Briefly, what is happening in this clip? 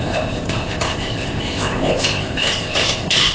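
Wire whisk beating a thin buttermilk batter in a mixing bowl, its wires clicking and tapping against the bowl in an uneven rhythm.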